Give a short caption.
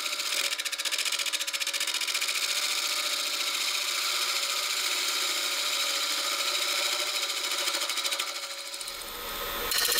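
Wood lathe spinning a wooden blank while hand-held turning tools cut it: a steady scraping hiss of the tool on the wood over the lathe's hum.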